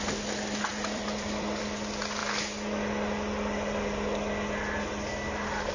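Ponsse Ergo forestry harvester running steadily with a constant engine hum, with a few short cracks near the start and a brief rushing noise about two seconds in.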